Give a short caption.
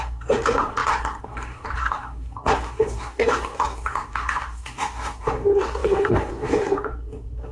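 Irregular rustling, scraping and clicking as a cardboard box of baking soda is handled and a metal spoon scoops from it.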